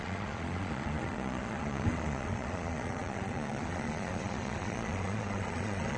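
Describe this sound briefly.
Diesel semi-truck engines running as the tractors maneuver past, a steady low drone whose pitch shifts up and down as they move.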